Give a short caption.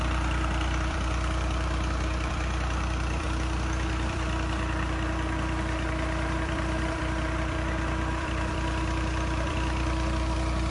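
Massey Ferguson 240 tractor's three-cylinder diesel engine running steadily, driving a shaft-coupled tubewell pump. Water gushes from the large delivery pipe into a concrete tank over the engine's steady drone.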